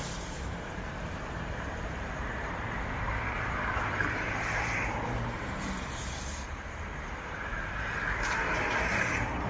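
Buses running in a bus terminal: a steady low engine drone that swells twice, with a few short hisses of compressed air from the buses' air brakes.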